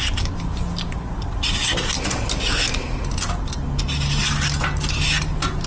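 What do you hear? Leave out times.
Joseph Joseph Y-peeler scraping the skin off a raw potato, in runs of quick rasping strokes with short pauses between them.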